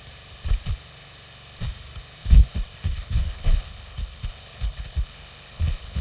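Soft, irregular low thumps, many in quick pairs, with the strongest one a little before the middle, over a faint steady hiss.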